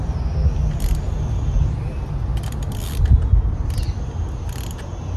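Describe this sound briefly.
Hand ratchet clicking as spark plugs are worked out of a Chevrolet Cruze's 1.4 L turbo four-cylinder.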